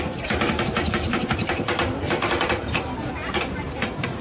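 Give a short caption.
Two metal spatulas rapidly chopping and tapping ice cream on the frozen steel plate of a rolled ice cream machine.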